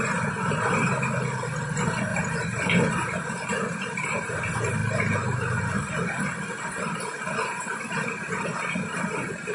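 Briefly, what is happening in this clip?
Goats feeding at a trough, rustling and tearing fresh-cut grass with many small clicks and knocks.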